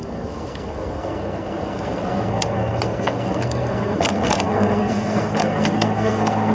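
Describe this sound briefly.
Fat-tire electric bike on a bumpy trail: the motor hums low, growing louder and slightly higher as the bike picks up speed.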